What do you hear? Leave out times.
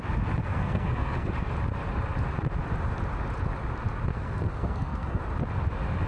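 Steady wind rush buffeting the microphone over the low rumble of a Kukirin G4 electric scooter's tyres on the road, riding downhill.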